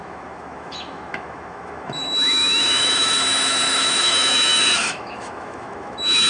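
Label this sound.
drill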